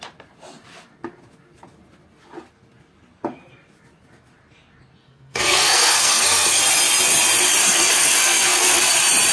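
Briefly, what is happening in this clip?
A few light taps.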